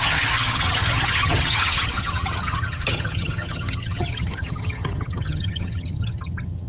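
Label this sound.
water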